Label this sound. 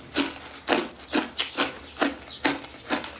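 ice chewing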